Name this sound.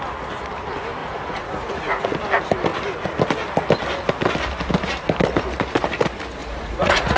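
horse hooves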